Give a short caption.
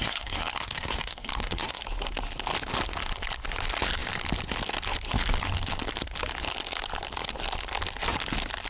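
Thin clear plastic bag crinkling and crackling close to the microphone as fingers pick at its gathered, tied top.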